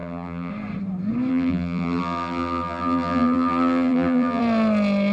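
Honda Civic Type-R rally car's 2.0-litre four-cylinder engine held at high revs, growing louder as the car comes up and passes close by. The revs dip and rise again briefly about half a second in.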